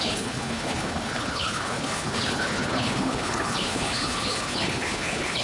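Outdoor ambience with small birds chirping: short high chirps repeating every second or so over a steady faint hiss, with thin whistled notes in between.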